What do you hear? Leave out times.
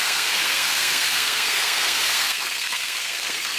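Chicken drumsticks deep-frying in hot oil in a steel wok: a loud, steady sizzle and bubbling.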